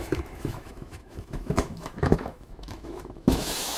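Packaged items being rummaged through in a cardboard box: scattered light knocks and rustles, then a sudden, louder rustle lasting under a second near the end.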